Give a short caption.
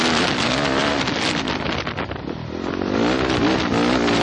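2015 Yamaha YZ250F's four-stroke single-cylinder engine revving up and down as the bike rides a motocross track, the pitch climbing and falling over and over.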